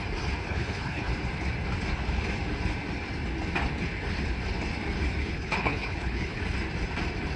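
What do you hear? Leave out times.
Railway tank wagons of an ammonia train rolling past: a steady rumble of wheels on the rails, with occasional clicks as the wheels cross rail joints.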